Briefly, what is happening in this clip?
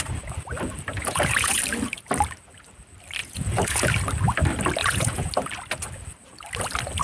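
Scattered light knocks and taps on a small wooden boat while a fishing handline is worked over the side.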